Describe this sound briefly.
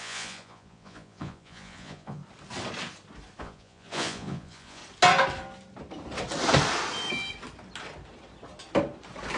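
A stiff broom sweeping rubble and dust across a concrete floor in irregular strokes, mixed with sharp knocks and scrapes of a shovel being handled.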